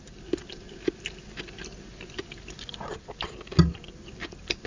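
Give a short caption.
Close-up mukbang chewing of soft, saucy seblak with macaroni and kwetiau noodles: wet chewing with many short, sharp mouth clicks. There are a few louder clicks and a brief rustly stretch.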